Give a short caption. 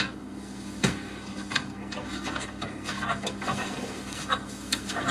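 Small irregular clicks and scrapes of fingers handling the metal fittings on top of a Wilesco D145 toy steam engine's boiler, over a steady low hum.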